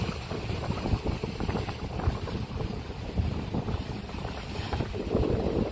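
Wind buffeting the microphone, with sea waves washing against the rocks underneath; a stronger gust or wave swells up near the end.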